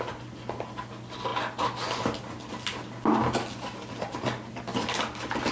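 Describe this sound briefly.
Cardboard trading-card hobby box being opened and its packs handled on a desk: scraping and rustling of cardboard and card packs, with several sharp knocks.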